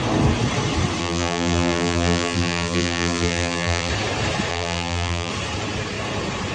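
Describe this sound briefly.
City street noise with a motor vehicle engine running steadily.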